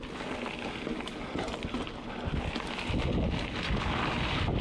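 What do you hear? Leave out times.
Mountain bike descending a dirt singletrack: knobby tyres rolling over dirt and dry leaf litter, and the bike rattling and clicking over bumps, with wind buffeting the camera microphone in low rumbling gusts.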